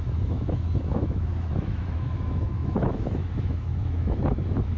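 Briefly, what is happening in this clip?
Steady low engine hum of a moving vehicle, with irregular gusts of wind buffeting the microphone.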